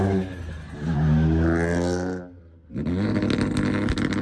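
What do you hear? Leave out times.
World Rally Championship Rally1 cars' turbocharged four-cylinder engines accelerating hard through the gears, the revs climbing and dropping with each shift.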